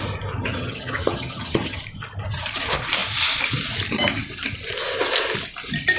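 Forks and dishes clinking at a meal table, with a sharp clink right at the start, another about four seconds in, and smaller scrapes and clicks in between.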